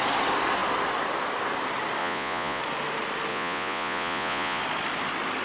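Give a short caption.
Road traffic.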